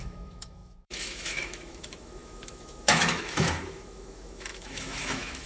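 Metal baking sheet being slid onto a wire oven rack: two loud metal knocks about half a second apart near the middle, then a few fainter rattles.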